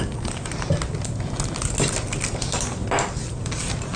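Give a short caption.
Paper bag of brown sugar crinkling as the sugar is scooped out with a measuring cup.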